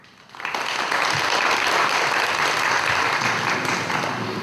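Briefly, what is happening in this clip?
Audience applauding.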